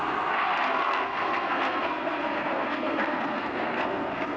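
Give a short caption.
JASDF F-15 fighter's twin Pratt & Whitney F100 turbofans in a slow, gear-down pass: a loud, steady jet rush, with tones in it that slide slowly lower as the aircraft goes by.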